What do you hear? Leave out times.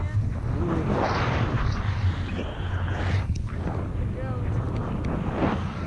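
Steady wind rush and low buffeting on a handheld action camera's microphone, from the airflow of a tandem paraglider in flight.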